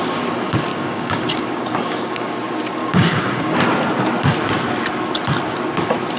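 Basketballs bouncing on a hardwood court: several irregularly spaced thuds, the loudest just over two and a half seconds in, echoing in a large empty arena.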